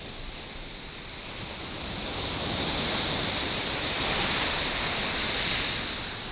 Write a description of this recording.
sound of the waves, The sound of thunder